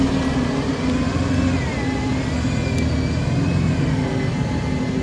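A motor running with a steady low hum and a faint whine that slowly rises and falls in pitch.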